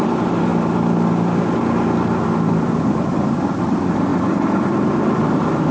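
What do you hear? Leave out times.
Convair XFY-1 Pogo's turboprop engine and contra-rotating propellers running with a steady drone during a vertical descent to land.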